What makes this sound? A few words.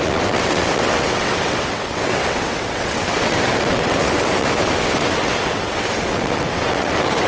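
ocean waves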